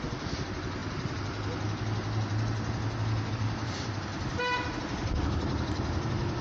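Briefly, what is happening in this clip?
A car engine running steadily.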